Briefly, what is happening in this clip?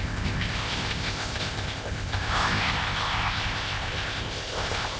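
Wind rumbling on the microphone of a skier moving downhill.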